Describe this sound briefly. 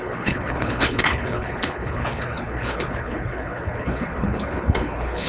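Close-up eating sounds as crab and fried fish are eaten by hand: scattered small clicks, smacks and wet mouth sounds.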